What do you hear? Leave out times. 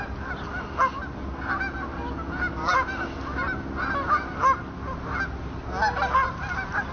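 A flock of Canada geese honking on the water.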